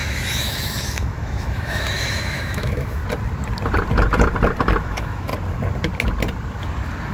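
A run of sharp clicks and knocks in the middle as a door and its frame are tugged and pried at, over a steady low rumble.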